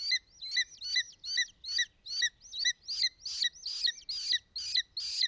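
Booted eagle at the nest calling in a steady series of short, high, piping notes, about two and a half a second, growing louder and harsher over the second half.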